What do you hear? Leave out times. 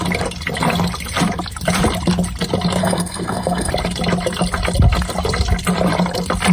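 Vinegar pouring from an upturned plastic bottle into a large plastic jug.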